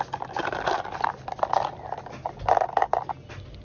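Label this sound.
hangers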